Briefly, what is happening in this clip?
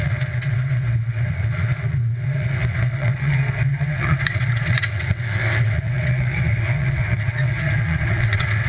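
Rally car's engine heard from inside the cabin at full stage pace, its pitch climbing as it revs out and dropping back at each gear change.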